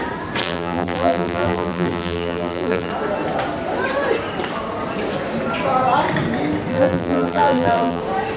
train station.
changing from stansted express to the london tube.
recorded july 18, 2008.
London Borough of Haringey, London, UK